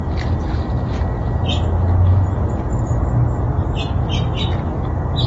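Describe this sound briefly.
Small birds chirping, many short high chirps at irregular intervals over a low steady rumble.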